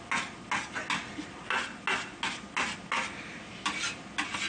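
A utensil stirring and scraping egg yolks around a stainless steel frying pan: a run of short scrapes and clinks, about three a second.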